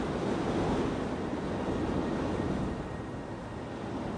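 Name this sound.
rushing noise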